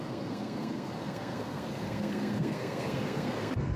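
Steady, fairly low background noise of road traffic, with no distinct strokes or knocks.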